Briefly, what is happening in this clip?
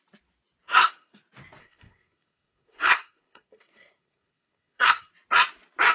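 A dog barking.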